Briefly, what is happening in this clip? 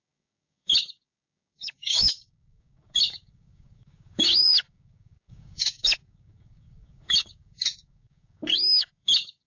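Buff-banded rail calling.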